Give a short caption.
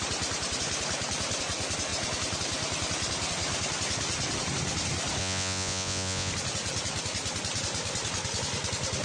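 Old Petter-type diesel engine running steadily as it drives a tube-well pump, its rapid firing strokes mixed with the rush of water gushing from the outlet pipe into the tank.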